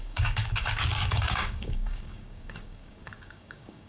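A quick run of light clicks and taps, dense for about the first second and a half, then thinning out and fading away.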